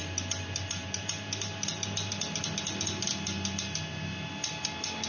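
Bi-LED projector's high/low beam shutter clicking rapidly back and forth, about five clicks a second, with a short break near the end before a few more clicks.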